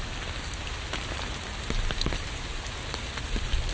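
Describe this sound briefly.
Steady rain falling on an umbrella overhead, a constant hiss with scattered sharp ticks of single drops striking the canopy.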